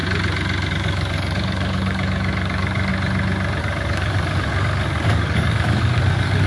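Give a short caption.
Tractor diesel engine running steadily while it powers the hydraulic tipper raising the loaded trailer.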